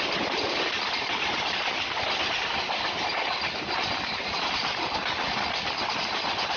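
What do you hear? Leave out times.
Moving passenger train heard close beside the coach from an open window: a steady running rumble, with the wheels clacking over rail joints.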